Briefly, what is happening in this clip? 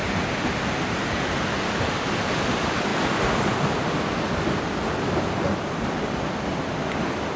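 Ocean surf breaking and washing up the beach: a steady, even rush of water.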